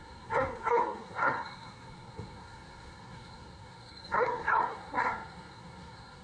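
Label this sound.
dog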